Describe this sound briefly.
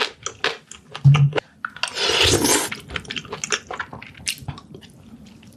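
Close-miked mukbang eating: wet, clicky chewing of noodles and seafood in a spicy broth.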